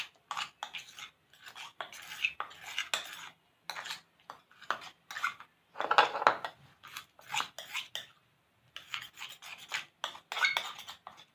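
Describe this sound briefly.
Green PVA-glue slime squelching and crackling as fingers knead and stir it in a bowl, with the borax activator being worked in so it sets up. Irregular sticky clicks and wet squishes come in bursts with short pauses.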